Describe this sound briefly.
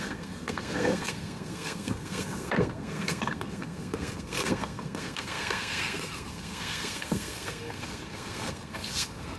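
Knocks and bumps of someone climbing about inside the back of a camper van, shifting gear and bedding on its wooden platform, with rustling between.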